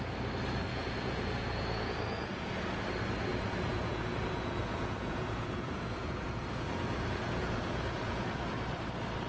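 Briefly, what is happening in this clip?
Engines of a procession of vintage farm tractors (John Deere, Oliver and Farmall) running at a slow steady pace as they drive past one after another.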